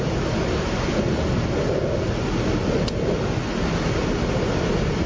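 Steady wind buffeting the microphone, a continuous rumbling rush that covers everything else.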